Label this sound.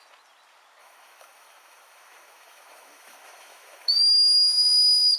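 whistle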